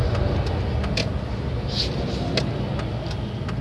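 Road traffic heard from inside a car waiting at a junction: a steady low rumble, with a heavy articulated tipper truck going by across the front at the start.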